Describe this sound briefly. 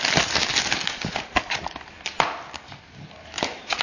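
Plastic shrink-wrap being torn and peeled off a DVD case, crinkling in stretches, with a few sharp clicks from handling the hard plastic case.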